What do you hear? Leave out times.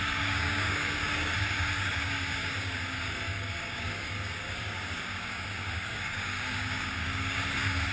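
Snowmobile engine running at trail speed, its pitch wandering up and down over the hiss of the track and wind.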